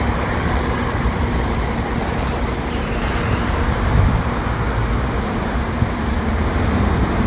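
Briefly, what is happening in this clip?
Commuter train with an F59PHI diesel locomotive standing at a station platform.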